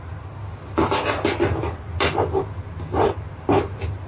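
Metal spoon scraping and tapping against a coated bundt pan as it swirls chocolate through cake batter. A faint series of short scrapes, about five main strokes, starting about a second in.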